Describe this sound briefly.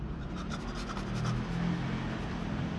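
Two kittens eating rice up close: clusters of small, quick clicks from chewing and licking come and go over a steady low drone.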